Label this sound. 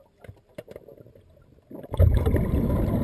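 scuba bubbles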